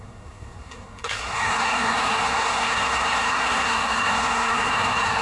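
Electric heat gun switched on with a click about a second in, then running with a steady fan whir and a constant hum, blowing hot air to soften vinyl wrap film.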